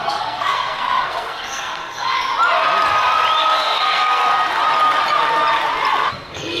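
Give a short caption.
Live basketball game sound in a gym: a basketball bouncing on the hardwood court amid shouting voices from players and spectators.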